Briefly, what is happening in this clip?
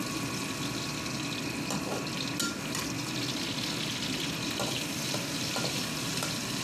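Mushrooms frying in a wok while a metal spatula stirs them, scraping and clacking against the pan at irregular moments. A steady hiss and hum runs underneath.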